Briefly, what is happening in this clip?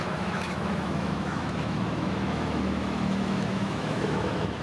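Steady street traffic noise with a low engine hum, broken by a few sharp clinks of steel serving vessels and plates.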